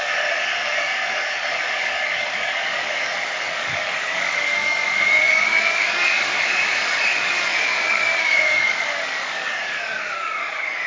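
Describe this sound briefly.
Corded portable bandsaw's motor running with a steady whine, its speed held by a screw lever pressing on the trigger.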